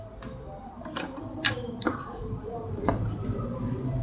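A few sharp taps and clicks of things being handled and put down on a tabletop, with faint voices in the background.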